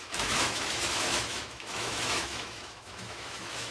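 Clear plastic wrapping crinkling and rustling as it is pulled off a fabric racing seat, in uneven surges that ease off in the second half.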